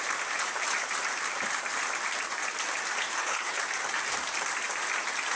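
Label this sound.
audience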